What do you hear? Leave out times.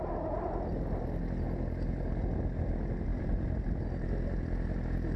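Motorcycle engine rising and falling in pitch with the throttle while riding, over wind rushing across the microphone.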